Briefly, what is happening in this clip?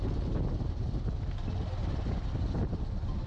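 Steady rush of wind buffeting the microphone, with the drone of a moving vehicle underneath.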